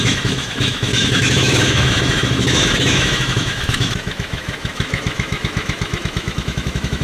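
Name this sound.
lawn mower engine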